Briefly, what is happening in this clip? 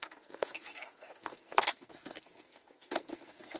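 Work noise from handling boards and trim: a long run of short clicks, taps and rattles.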